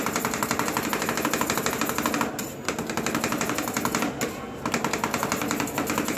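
Two metal spatulas chopping and mashing rolled-ice-cream mixture on a frozen steel cold plate. They make a fast run of metal-on-metal clacks, many a second, broken by two short pauses.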